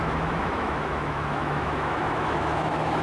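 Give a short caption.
Busy city street traffic: car and bus engines running and vehicles passing.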